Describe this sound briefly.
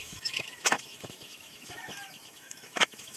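Chickens clucking and calling in the background.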